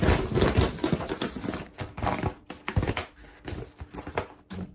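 Sheets of paper being handled and shuffled, rustling and crinkling with many quick, irregular crackles that thin out near the end.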